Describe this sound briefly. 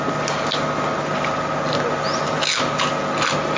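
A person eating close to the microphone: crisp crunching bites and chewing.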